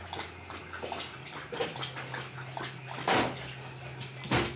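Someone handling things at the kitchen counter and refrigerator: scattered small clinks and knocks, then two loud sharp bangs, one a little past two and a half seconds in and another about a second later, over a steady low hum.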